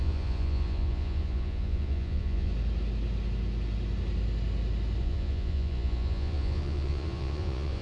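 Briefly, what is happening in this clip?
Scania single-deck bus's diesel engine running as the bus drives along, heard from inside the passenger saloon together with road and body noise. The engine note rises and falls a few times as it works through the gears.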